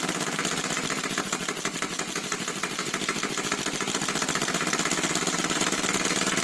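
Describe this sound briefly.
3D-printed twin-cylinder compressed-air engine running fast on very low air pressure, a rapid even chuffing of exhaust puffs.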